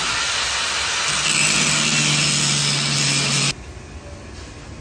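Angle grinder grinding the cut edge of a steel roof rack, a loud even rush. About one and a half seconds in it grows louder and a steady motor hum joins it, then it cuts off suddenly after nearly four seconds.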